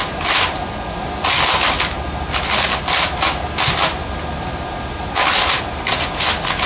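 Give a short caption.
Plastic speedcube layers turning fast by hand: rapid clacking in bursts separated by short pauses while a big cube is being speedsolved.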